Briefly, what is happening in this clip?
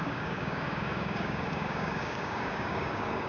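Steady low background noise.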